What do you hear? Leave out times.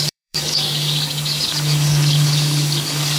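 Outdoor ambience: a steady low hum with faint, high bird-like chirping and a few small clicks.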